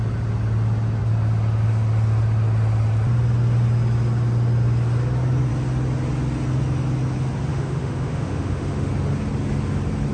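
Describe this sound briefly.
Yanmar Arashio DE31F fishing boat running underway: a steady low engine drone that shifts slightly in pitch a few times, over the rush of water from the wake along the hull.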